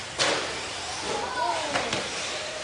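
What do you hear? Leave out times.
Several nitro-powered 1/8-scale RC buggy engines revving up and down as the buggies lap the track.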